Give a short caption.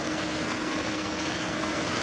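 Heavy diesel engine running steadily at a constant speed, a loud continuous drone with a steady hum that shifts slightly in pitch a few times.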